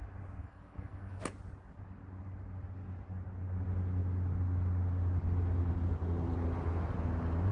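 An iron club strikes a golf ball off a range mat, a single sharp click about one and a half seconds in. A low engine drone then builds up and holds, the loudest sound.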